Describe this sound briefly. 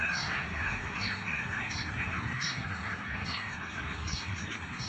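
Birds calling outdoors.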